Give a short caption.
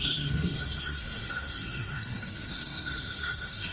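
A songbird singing: a run of varied, quickly changing high notes.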